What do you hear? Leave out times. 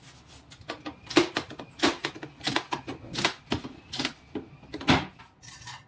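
Slide-hammer dent puller hooked to the car's sheet-metal body panel.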